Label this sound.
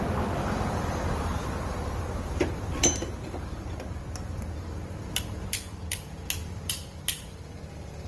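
hammer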